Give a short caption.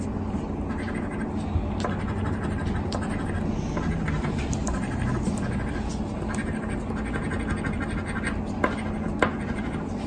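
A coin scratching the coating off a paper scratch-off lottery ticket.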